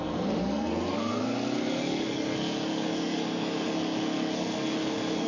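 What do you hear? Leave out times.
ARFF crash truck's engine running hard to drive its fire pump while it discharges foam, over a steady hiss.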